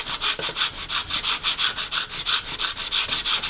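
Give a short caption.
Sandpaper on a sanding block rubbed in quick back-and-forth strokes over the thin wooden horizontal stabilizer of a hand-launch glider, tapering it toward paper thin.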